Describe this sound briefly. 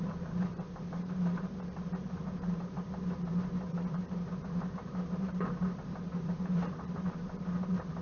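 Diesel engine of a ČD Cargo class 742 locomotive, a ČKD six-cylinder, running with a steady low drone, heard from the outside walkway beside the engine hood.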